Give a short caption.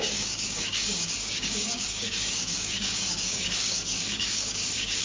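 A knife blade being pushed back and forth on a wet whetstone with a clip-on guide rail.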